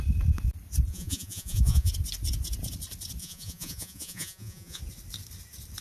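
Wood fire crackling in rapid fine clicks for a few seconds, with a low wind rumble on the microphone near the start.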